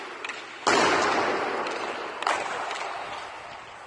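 Ice hockey shot: a loud crack of stick on puck about a second in, echoing through the rink. It is followed by a fainter sharp knock a second and a half later.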